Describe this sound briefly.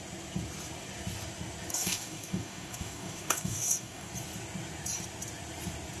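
A steel spoon stirs and scrapes a crumbly steamed rice-flour puttu mixture in a stainless steel bowl.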